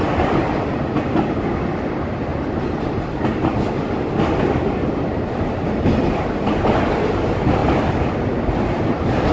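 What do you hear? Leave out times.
Autorack freight cars rolling past, their steel wheels clicking over rail joints.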